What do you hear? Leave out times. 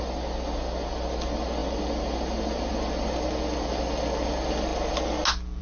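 Small handheld gas torch burning with a faint steady hiss.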